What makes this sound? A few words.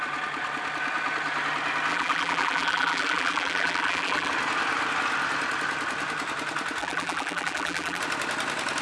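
tractor engine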